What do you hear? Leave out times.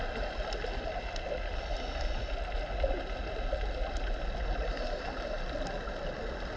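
Muffled underwater rumble heard through a camera housing.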